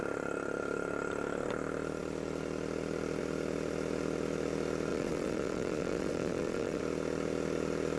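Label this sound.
model steam engine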